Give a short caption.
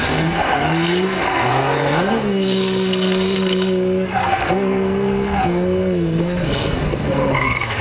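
A BMW E30 325's straight-six engine revving up and down repeatedly while the tyres squeal in a drift.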